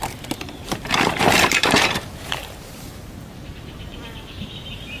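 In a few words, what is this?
handling noise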